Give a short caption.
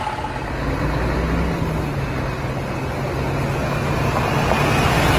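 Wind buffeting the microphone in irregular gusts.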